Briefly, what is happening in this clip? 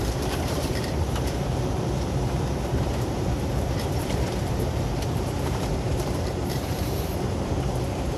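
Steady low engine drone and tyre-and-road noise heard from inside a truck's cab while driving on cracked pavement.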